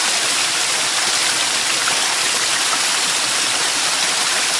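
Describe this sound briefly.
Waterfall: a steady, unchanging rush of falling water with a bright hiss.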